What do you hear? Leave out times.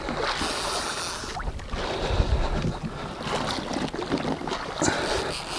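Wind buffeting the microphone and sea water around a small boat.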